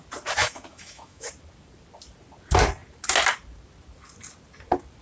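Things being handled and set down on a wooden workbench: scattered light clicks and rustles, a dull thump about three seconds in, followed by a short rattle and a sharp click near the end as leads are handled.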